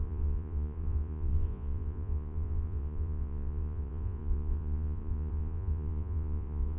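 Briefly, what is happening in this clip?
Cabin noise of a Boeing 737 MAX 8 taxiing, heard from a window seat beside the wing: a steady hum from the CFM LEAP-1B engines at idle over a low rumble from the landing gear rolling on the taxiway.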